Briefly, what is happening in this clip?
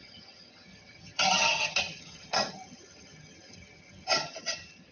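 A metal slotted spatula scrapes and clinks against a wok and a plate in several short bursts while fritters are lifted out of the oil.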